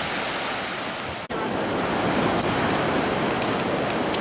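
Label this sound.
surf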